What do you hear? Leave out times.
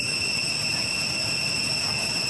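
Steady, high-pitched drone of insects: one unbroken tone with overtones, holding level throughout over faint outdoor hiss.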